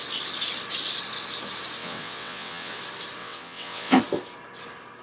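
Kitchen tap running as hands are washed under it, a steady hiss of water that starts just after the start and fades out about three and a half seconds in. A couple of light knocks follow.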